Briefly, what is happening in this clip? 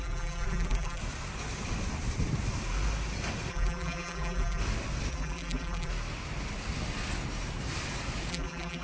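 Old Ashok Leyland tractor-trailer truck on the move, heard from its trailer: a steady diesel engine rumble mixed with road noise.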